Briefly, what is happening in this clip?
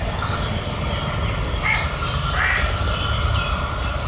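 Crows cawing repeatedly over the faint, steady low rumble of twin WDG3A diesel locomotives approaching slowly.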